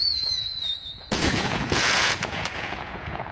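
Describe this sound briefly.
Brightsky Whistling Buster mortar shell firing: a sharp launch crack from the tube.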